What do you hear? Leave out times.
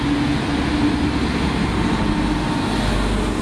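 Double-decker buses and cars driving past on a city street: bus engines running and tyre noise, steady throughout.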